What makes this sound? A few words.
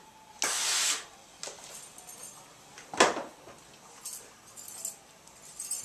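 steam iron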